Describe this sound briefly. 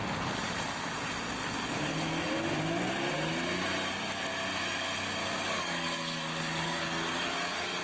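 Road traffic on a slushy street: trucks, vans and cars driving past, with tyre hiss through wet snow.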